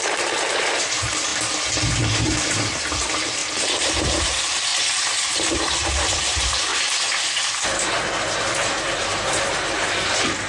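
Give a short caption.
Stuffed squid frying in a hot pan.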